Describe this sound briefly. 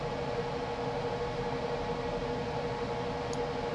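Steady room tone: an even hiss with a constant hum, and a few faint clicks scattered through it.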